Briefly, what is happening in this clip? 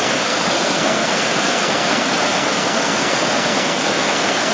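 Water pouring over a low river weir and rushing across a shallow, stony bed in a steady roar of white noise.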